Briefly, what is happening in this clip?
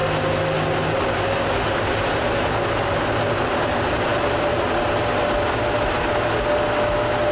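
Rubber-tyred airport people-mover train running through its tunnel: a steady rumble and hum.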